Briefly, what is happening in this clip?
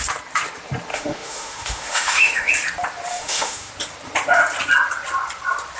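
Vegetables sizzling in hot oil in an aluminium wok while a metal spatula stirs and scrapes against the pan.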